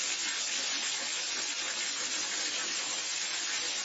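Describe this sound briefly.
Waterfall: a steady, unbroken rush of falling water with a bright hiss.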